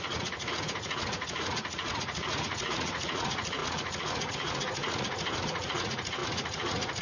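Automatic LED assembly machine running with a steady, rapid mechanical clatter of closely spaced clicks.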